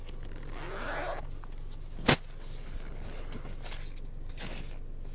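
Paper dollar bills rustling and shuffling as they are handled, with one sharp click a little over two seconds in and smaller clicks later, over a steady low hum.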